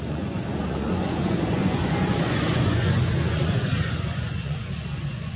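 A vehicle passing by: a low rumble with a rushing hiss that swells to a peak about two and a half seconds in and then fades.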